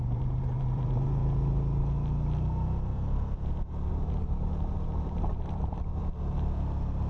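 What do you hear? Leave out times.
Off-road vehicle engine running while driving over rough ground, a low drone whose pitch steps up and down several times with the throttle. A few short knocks from the bumpy ride are mixed in.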